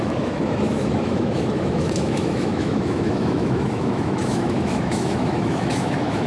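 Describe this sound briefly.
Steady rushing outdoor background noise, with a few faint short ticks.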